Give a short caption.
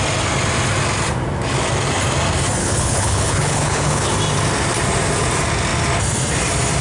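DEKTON cordless hedge trimmer running, its reciprocating blades buzzing steadily as they cut through a leafy shrub's branches.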